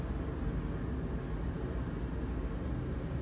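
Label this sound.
bakery machine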